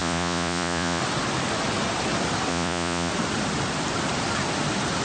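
Steady rushing of water from a small waterfall cascading over rock.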